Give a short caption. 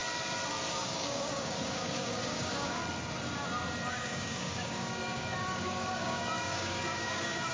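A 450-size electric RC helicopter with a scale MD500 body flying low: a steady, high-pitched whine from its motor and gears over the whir of the rotors, at an even level throughout.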